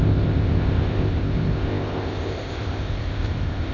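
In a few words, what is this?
car wash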